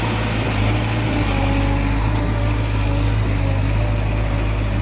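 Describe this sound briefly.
Heavy-equipment diesel engine running under varying load.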